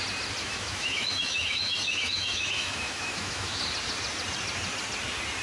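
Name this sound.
bird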